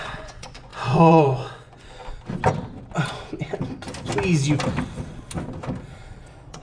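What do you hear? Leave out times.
A man's wordless straining groans and mutters while he wrestles a heater unit into place under a dashboard. Small knocks and clicks of the unit and its bolts being handled come in between.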